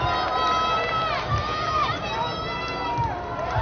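Distant high-pitched shouts and calls from people across an open stadium, drawn out and gliding up and down in pitch, over a low outdoor rumble.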